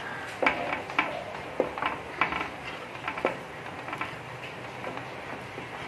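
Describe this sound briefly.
Wooden spatula scraping and knocking against a metal pot as thickening milk with freshly added milk powder is stirred without pause to keep lumps from forming. Irregular scrapes and taps run throughout.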